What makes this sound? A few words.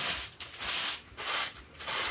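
broom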